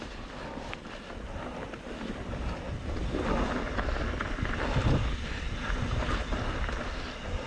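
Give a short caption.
2021 Trek Slash 7 mountain bike running down a rough dirt trail: the tyres rumble over the ground and the bike rattles and clatters over bumps, with wind buffeting the microphone.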